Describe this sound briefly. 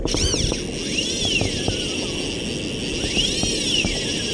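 Fly reel's drag whining as a running fish pulls line off the spool. The pitch rises and falls with the speed of the run and cuts out briefly a couple of times.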